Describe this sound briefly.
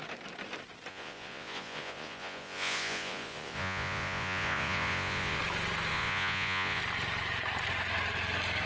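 Rain falling on a car's roof, heard from inside the cabin as dense light ticking.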